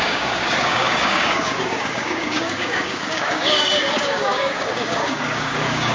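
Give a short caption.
Roadside traffic and people talking.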